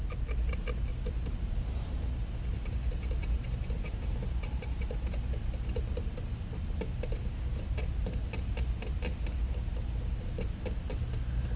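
Irregular light clicks and ticks of small hand tools and a circuit board being handled at a repair bench, sometimes several in quick succession, over a steady low hum.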